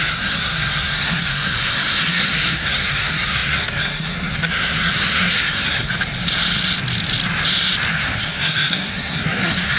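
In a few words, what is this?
wind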